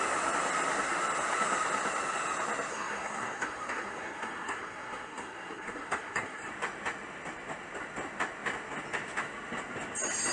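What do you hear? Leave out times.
Electric commuter trains passing. A green-and-orange striped train runs by first.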